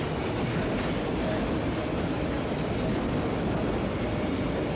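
Empty autorack freight cars of a CSX train rolling past: a steady rumble of steel wheels on the rails.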